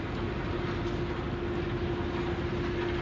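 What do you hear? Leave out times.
Steady industrial machinery hum: a constant mid-pitched drone over an even rumbling noise.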